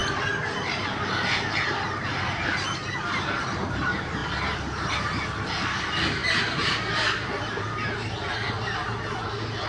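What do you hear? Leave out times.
A large flock of amazon parrots, yellow-crowned and mealy amazons, squawking and chattering in a dense, continuous chorus at a clay lick.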